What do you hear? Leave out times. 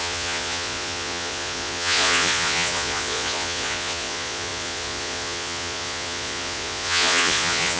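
Seawater sloshing and splashing as fish in a plastic bag are rinsed in the shallows, coming in several louder surges over a steady wash of water noise.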